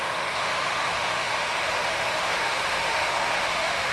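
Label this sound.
motorcycle engine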